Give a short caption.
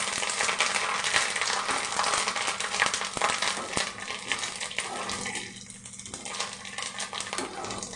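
Neem leaves sizzling and crackling in hot oil in a small kadai.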